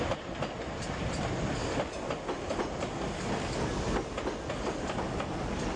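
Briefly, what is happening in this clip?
Electric multiple unit passing close by over pointwork, its wheels clicking irregularly over rail joints and crossings above a steady running rumble.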